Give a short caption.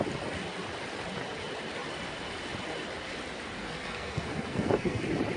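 Pickup truck driving through deep floodwater: water washing and sloshing against the body in a steady rush, with a low engine hum at times.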